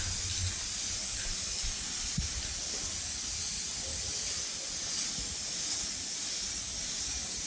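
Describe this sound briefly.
Aerosol spray-paint can hissing steadily as a wall is painted, with a few scattered knocks.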